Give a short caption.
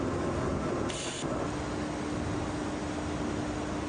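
A 1 kW automatic fiber laser welding machine at work welding 2 mm aluminium: a steady machine hum.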